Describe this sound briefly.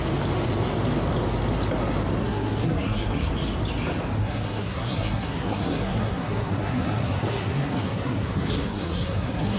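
Steady low rumble and hiss of background noise.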